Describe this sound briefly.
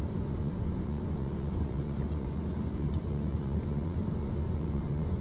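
Steady airliner cabin noise in flight: the low, even rumble of the engines and rushing air heard from inside the passenger cabin.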